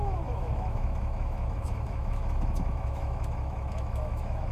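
Fishing boat's engine running steadily at low revs, a constant low hum with no change in speed.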